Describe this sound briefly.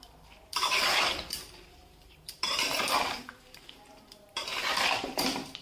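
Metal spatula scraping a non-stick wok as it turns chunks of jackfruit and mango through oil and spices, mixing the pickle.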